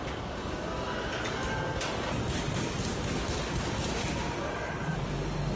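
Gym room noise: a steady din with a few faint clicks and knocks, and a low hum coming in about five seconds in.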